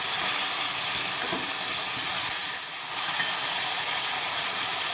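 Chopped vegetables (spring onion, tomato, bell pepper) sizzling steadily as they fry in melted butter, an even high hiss.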